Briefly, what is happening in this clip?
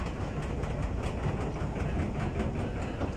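Box truck moving slowly at close range: a steady rumble scattered with many small clicks and rattles.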